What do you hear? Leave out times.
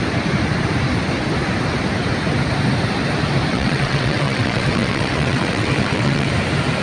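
Water pouring over a long concrete weir and churning in the river below it: a loud, steady rush of falling water that does not let up.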